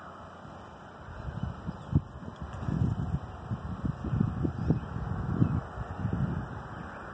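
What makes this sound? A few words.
microphone noise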